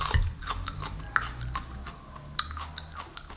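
A bite into a raw piece of aloe vera leaf, followed by chewing: a run of crisp, irregular crunches and clicks.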